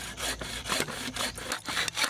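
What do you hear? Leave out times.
Hand saw cutting through wood in steady, even back-and-forth strokes.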